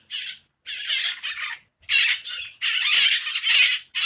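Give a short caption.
A flock of wild parakeets giving harsh, screeching squawks.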